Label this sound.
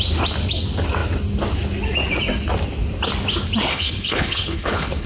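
bird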